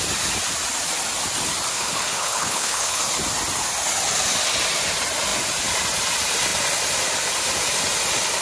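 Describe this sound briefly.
Steady rush of a waterfall, with occasional low thuds.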